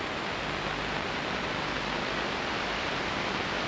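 Steady hiss and nothing else: the background noise of an old analogue video tape recording.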